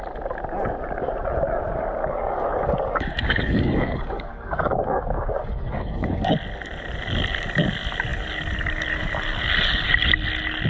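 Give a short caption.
Muffled underwater sound from a camera held below the surface while snorkelling: a constant low rumble of moving water with swirling and bubbling, and a few sharp clicks.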